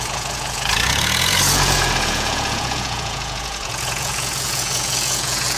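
Massey Ferguson 130's Perkins four-cylinder diesel engine idling just after starting; about a second in it is revved up sharply, then eases back down to a steady idle.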